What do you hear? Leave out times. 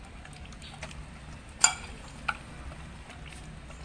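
A dog eating wet tuna, with scattered sharp wet clicks and smacks of chewing and lapping.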